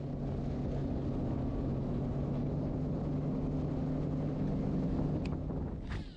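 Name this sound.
outboard engine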